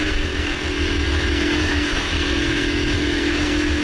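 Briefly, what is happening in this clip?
Go-kart's motor running hard around a track, its pitch rising and falling with the throttle and dropping away briefly several times, over a low rumble and rushing hiss of wind on the microphone.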